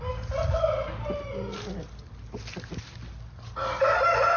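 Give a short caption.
Aseel gamefowl rooster crowing.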